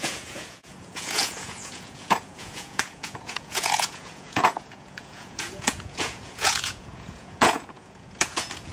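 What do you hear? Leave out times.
Machete blows chopping cocoa pods open.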